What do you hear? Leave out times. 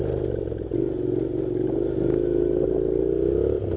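Honda NC700's parallel-twin engine running as the motorcycle rides on a dirt road.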